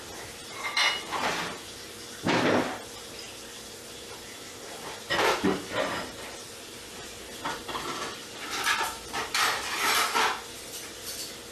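Intermittent household clatter: separate clinks and knocks of hard objects, the sharpest a single knock a little under two and a half seconds in and a busier run of clinks about eight and a half to nine and a half seconds in.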